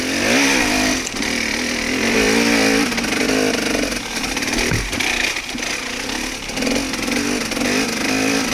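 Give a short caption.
Off-road dirt bike engine revving up and down as it is ridden.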